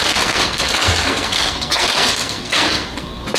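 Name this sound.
plastic bag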